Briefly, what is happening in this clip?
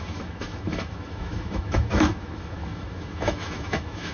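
Folded paper towels handled and tucked into a clear acrylic dispenser box.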